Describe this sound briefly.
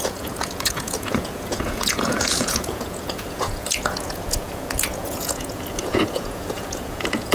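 A person chewing food while eating by hand, with irregular wet clicks and smacks throughout.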